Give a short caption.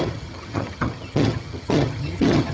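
A horse's hooves knocking on the floor of a horse trailer as it shifts and steps inside: about eight heavy, uneven thuds with a short ring after each.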